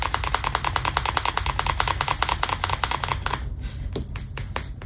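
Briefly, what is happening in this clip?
Small plastic diamond-painting drills rattling in a plastic tray and being poured into a little plastic storage pot.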